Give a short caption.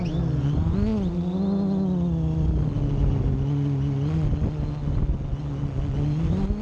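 Multirotor drone's electric motors and propellers buzzing loudly, heard from the camera on board.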